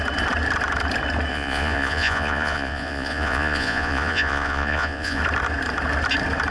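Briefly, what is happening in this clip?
Several motorcycles running along at riding speed, a steady engine drone with a deep rumble, with wind rushing over the microphone of the moving bike.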